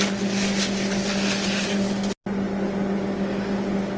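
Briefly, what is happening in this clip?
Paper napkin rustling and crinkling as hands are wiped, over a steady low hum in the room.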